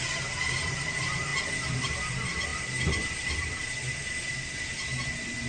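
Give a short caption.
Steel wheels of a Bernina Express train squealing against the rails on a tight curve: one steady high-pitched squeal over the low rumble and clatter of the wheels on the track.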